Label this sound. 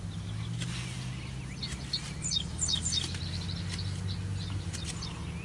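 bird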